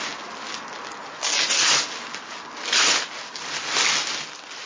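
A thin clear plastic packaging bag crinkling and rustling as it is pulled open and handled, in several bursts, the loudest about one and a half and two and a half seconds in.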